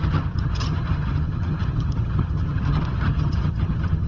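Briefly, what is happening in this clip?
Wind rushing over a GoPro's microphone while skiing downhill, mixed with skis sliding and scraping on snow.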